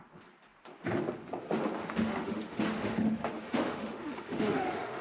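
People moving crouched through a low mine tunnel: shuffling, scuffing steps and irregular knocks and thuds on the rock floor, starting about a second in after a brief lull.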